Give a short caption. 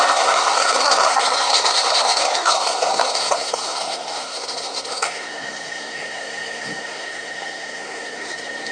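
A 1:24 scale model tram runs on a garden track.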